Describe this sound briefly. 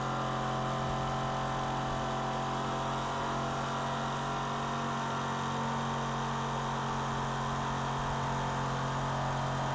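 Handheld electric power tool's motor running continuously and loudly, close by.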